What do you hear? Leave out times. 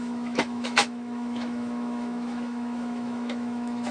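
Acacia board being handled on a table saw's top.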